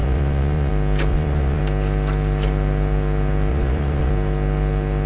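Steady electrical mains hum in the recording, a low drone with a stack of even overtones, with a couple of faint clicks.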